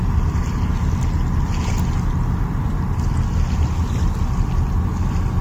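Steady low outdoor rumble with a faint hiss, with no distinct event: ambience beside a calm sea.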